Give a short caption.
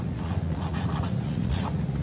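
A pen writing on paper: faint, short scratchy strokes as a word is written out.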